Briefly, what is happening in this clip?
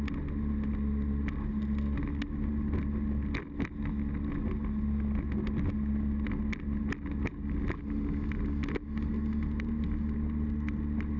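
2001 North River Sportster jet boat running upriver under power, its 240 Sport Jet giving a loud, steady engine note.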